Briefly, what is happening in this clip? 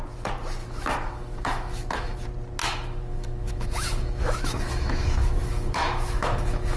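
Plastic bottom case of an HP 14 laptop being pressed back on by hand, its retaining clips snapping into place in a string of sharp, irregular clicks, with plastic rubbing between them.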